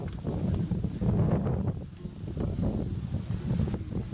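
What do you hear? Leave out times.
Wind buffeting the microphone, a loud low rumble over the wash of surf breaking on the beach.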